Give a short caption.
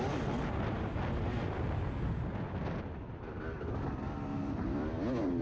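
TM 300 EN two-stroke dirt bike engine revving up and down under riding.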